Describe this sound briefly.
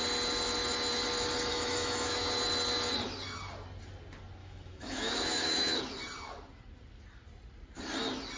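Portable electric pressure washer spraying foam.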